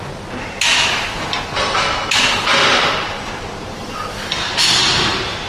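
Leg extension machine worked through reps: the weight stack and lever arm slide and knock. Each rep gives a sharp hit followed by a sliding hiss, about every one and a half seconds.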